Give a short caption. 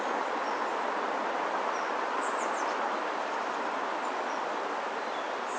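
Steady outdoor background hiss with faint, scattered high bird chirps.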